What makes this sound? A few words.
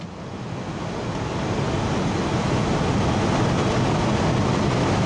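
airliner cockpit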